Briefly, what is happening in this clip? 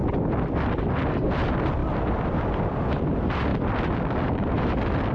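Steady wind noise buffeting a hat-mounted GoPro's microphone as the horse carries the rider forward, strongest in the low end.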